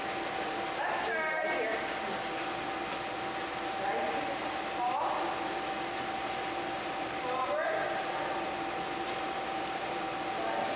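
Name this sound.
voice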